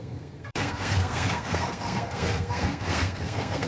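Wooden straightedge scraped up and down over fresh cement render to level it, a quick run of about three rasping strokes a second that starts abruptly just under a second in.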